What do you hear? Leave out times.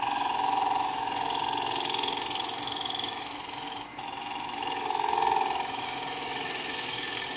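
A turning tool cutting the inside wall of a wet, green-wood bowl spinning on a lathe.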